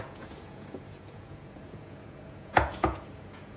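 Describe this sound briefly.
Spoon clinking against a stainless steel Turkish coffee pot (cezve) as ground coffee is spooned in. A few separate metallic clinks.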